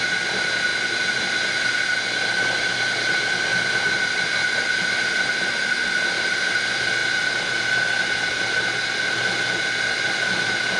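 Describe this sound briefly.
Electric kudzu-root juicing machine running steadily with a high, even whine as it grinds the roots.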